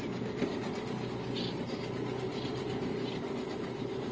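Steady low hum of a small boat's motor running at low speed, with a few short high chirps from swallows.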